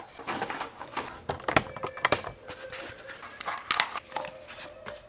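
Irregular sharp clicks and rustling close to the microphone, the sound of handling and of movement in bedding. A faint steady tone comes in about one and a half seconds in.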